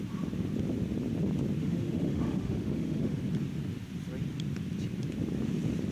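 Wind buffeting a camera microphone: a steady low rumble that comes up at the start and holds.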